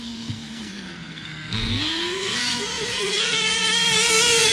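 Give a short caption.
Small two-stroke nitro engine of a Redcat Earthquake 3.5 RC truck running during break-in.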